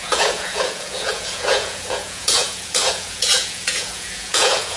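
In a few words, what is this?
wok stirring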